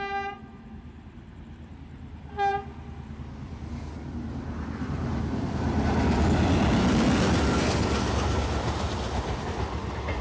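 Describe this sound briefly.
Diesel locomotive horn.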